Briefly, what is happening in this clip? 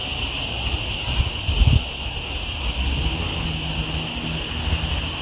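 Crickets chirring in a steady high chorus.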